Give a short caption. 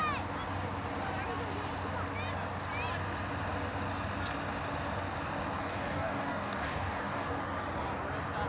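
Outdoor soccer-game sound: scattered shouts and calls from players and sideline spectators over a steady background hiss and hum.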